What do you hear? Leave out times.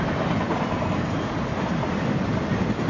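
Intermodal freight train of flatcars loaded with highway trailers rolling past close by: a loud, steady rumble and clatter of steel wheels on the rails, with clickety-clack over the rail joints.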